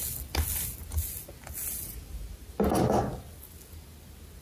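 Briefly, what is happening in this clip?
Hands working soft brioche dough on a wooden table: tearing off pieces and rolling them into balls, with soft taps and rubbing throughout and a few louder thuds as the dough is pressed or set down.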